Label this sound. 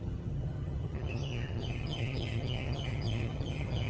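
bird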